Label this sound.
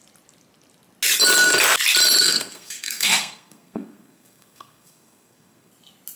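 soda pouring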